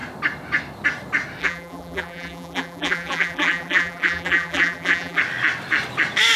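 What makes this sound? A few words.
duck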